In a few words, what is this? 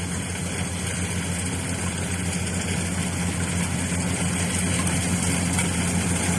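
combine harvester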